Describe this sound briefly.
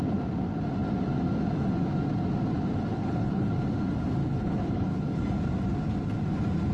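Cabin noise of a Ryanair Boeing 737-800 rolling out along the runway after landing: loud, steady jet-engine and wheel rumble.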